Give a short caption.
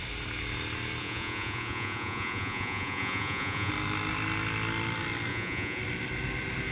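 Suzuki SV650's V-twin engine under way at track speed.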